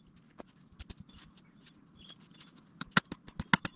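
Dry firewood sticks knocking and clacking against each other as they are handled, a few sharp clicks at first, then a quick run of them from about three seconds in.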